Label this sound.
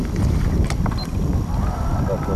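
wind noise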